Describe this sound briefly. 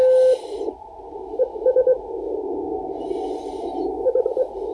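Morse code (CW) received on an ICOM IC-7300 HF transceiver tuned to 7.035 MHz in the 40 m band. A single steady mid-pitched beep is keyed on and off in dots and dashes at about 18 words a minute, over a constant band of receiver hiss.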